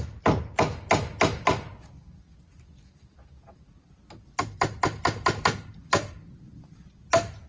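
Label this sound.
hammer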